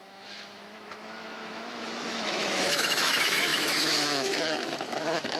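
Volkswagen Polo GTI R5 rally car approaching flat out on a gravel stage and passing close, its engine pitch changing through gear shifts. The sound grows steadily louder to a peak about two and a half seconds in, with gravel spraying from the tyres as the car goes by.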